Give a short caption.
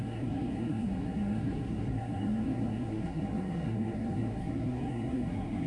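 Boeing 737-800's CFM56 jet engines heard from inside the passenger cabin during the climb after takeoff.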